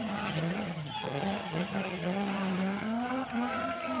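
Rally car engine revving hard through a hairpin. The revs fall steeply about a second in, then climb again as it accelerates away.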